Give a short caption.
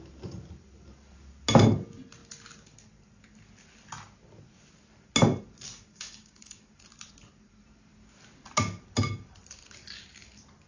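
Eggs cracked one after another on the rim of a glass mixing bowl.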